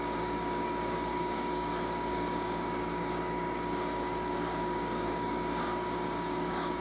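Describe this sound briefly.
Airbrush spraying paint onto a small diecast car body: a steady hiss of air over a low steady hum.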